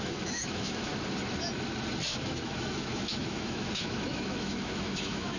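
Heavy engine running steadily, heard from inside a military vehicle's compartment as a loud, even drone with a low hum, with a few brief clicks and knocks of handling.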